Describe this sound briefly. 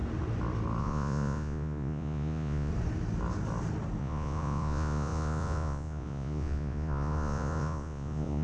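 KTM Duke 125's single-cylinder engine running while the bike is ridden, its revs climbing and easing off several times.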